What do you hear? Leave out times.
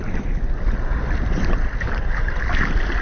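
Wind rumbling on the microphone of a camera just above the sea surface, with small waves lapping and splashing close by.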